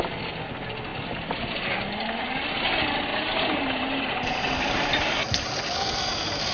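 RC rock crawler's electric motor and gear drivetrain whining, the pitch rising and falling with the throttle as it crawls over rocks. A few sharp clicks and knocks of the tyres and chassis on stone are heard.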